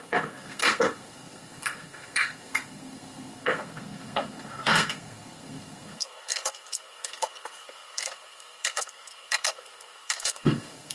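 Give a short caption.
Lego electric motor and gear train turning a Reuleaux-triangle rotor.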